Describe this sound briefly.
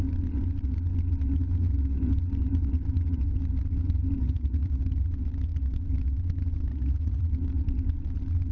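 Steady wind rumble buffeting a handlebar-mounted GoPro Hero 3 on a moving road bike, loud and unbroken, with no let-up, in wet and windy weather.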